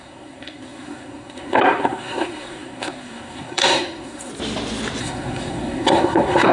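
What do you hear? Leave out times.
Scattered light wooden knocks and clicks as a two-tier wooden lunch box is handled.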